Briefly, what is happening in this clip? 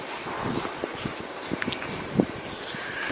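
Footsteps walking in snow: a run of irregular soft steps.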